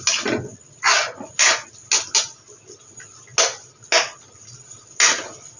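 Metal spoon scraping and knocking against an aluminium pan while stirring a thick tomato sauce: about nine irregular strokes, some short clinks and some longer scrapes.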